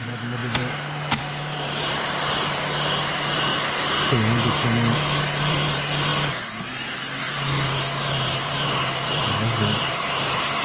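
Heat gun running steadily, a constant fan-motor hum under a loud rush of hot air, heating vinyl tint film on a tail light so it can be stretched smooth and its wrinkles worked out.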